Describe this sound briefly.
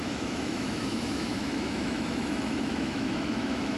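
Boeing 777-300's twin jet engines running at taxi power, a loud steady rumble and hiss.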